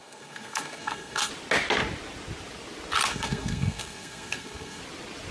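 CZ 527 bolt-action rifle's bolt worked by hand after a shot: a quick series of sharp metallic clicks and clacks. The loudest comes just under two seconds in, with a second cluster a little past three seconds and a few lighter ticks after.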